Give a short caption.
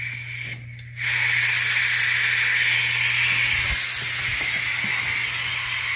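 Compressed air hissing out of an air compressor tank's open valve as the tank is let down.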